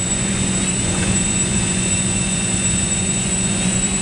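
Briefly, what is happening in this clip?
Multirotor drone's motors and propellers humming steadily, with a constant high whine above.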